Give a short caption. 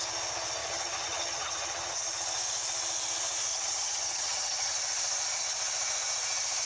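Sawmill band saw running and cutting lengthwise through a log: a steady, loud sawing noise with a strong high hiss.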